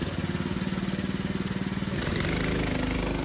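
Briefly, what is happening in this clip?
Single-cylinder four-stroke Tillotson 212 Hemi engine on a minibike being pull-started.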